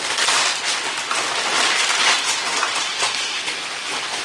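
Clear plastic vacuum-packing crinkling and rustling as it is handled and pulled back off a mattress, with irregular crackles that are loudest in the first half.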